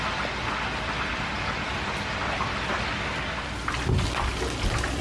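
Hot oil sizzling steadily as chicken pieces fry. About four seconds in, a spatula starts stirring sliced onion in a wok, adding knocks and scrapes against the pan.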